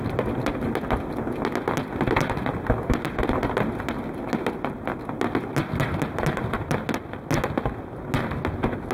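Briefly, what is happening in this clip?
Aerial fireworks shells bursting one after another in a large display: a dense, continuous run of sharp cracks and pops over a steady low rumble.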